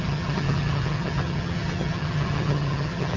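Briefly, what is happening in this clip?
Rail motorcar (speeder) running along the track: a steady engine drone with wheel noise on the rails.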